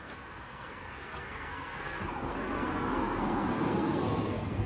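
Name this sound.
car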